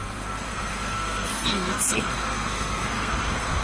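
Large modern farm tractor's diesel engine running steadily as it drives along the road towing a float.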